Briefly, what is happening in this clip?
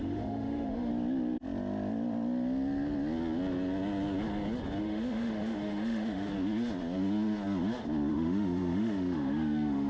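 Dirt bike engine running under a constantly changing throttle as it is ridden up a rutted hill trail, its pitch rising and falling. It drops off briefly a few times when the throttle is closed.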